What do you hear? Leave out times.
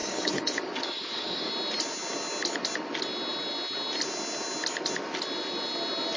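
Kodak instant camera-printer printing a photo.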